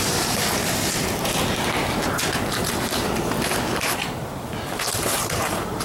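Irregular light clicks and crackles from hands working the foam covering on a car roof, with a cluster of them near the end.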